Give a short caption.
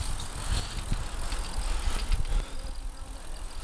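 Bicycle being ridden along a rough tarmac cycle path: a steady low rumble of wind on the microphone with irregular knocks and rattles as the bike jolts over the uneven, root-cracked surface.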